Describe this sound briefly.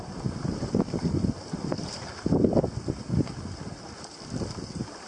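Wind buffeting the microphone in uneven gusts, over water lapping around a fibreglass mokoro canoe being poled along.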